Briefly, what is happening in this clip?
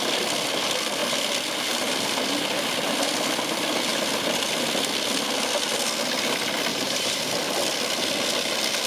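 Truck-mounted Eschlböck Biber 84 wood chipper running at full power, loud and steady, as its crane feeds birch logs into the infeed and the chips are blown out of the spout.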